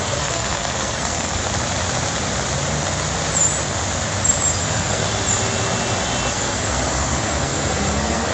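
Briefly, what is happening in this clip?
Steady traffic noise from a wet city avenue: the hiss of tyres and engines of passing cars and trucks.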